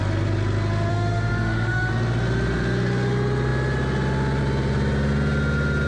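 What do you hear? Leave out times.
Ursus C-360 tractor's turbocharged four-cylinder diesel running hard under load on a roller dyno during a power run.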